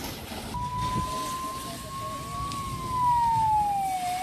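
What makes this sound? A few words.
siren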